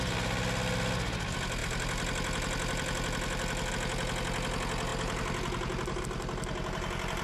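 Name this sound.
excavator engine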